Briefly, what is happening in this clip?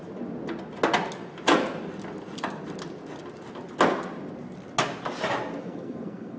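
Scattered knocks and clicks from handling the microwave oven's sheet-metal cabinet and a screwdriver on a wooden workbench.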